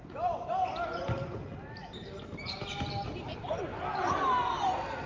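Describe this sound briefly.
Basketball game on a hardwood gym court: sneakers squeaking and the ball bouncing, with players' voices, all echoing in a large hall.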